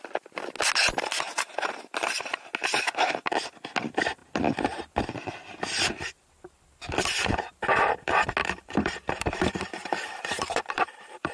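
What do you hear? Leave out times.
Camera handling noise: irregular scraping, rubbing and sharp clicks of the camera and its mount being moved, close to the microphone.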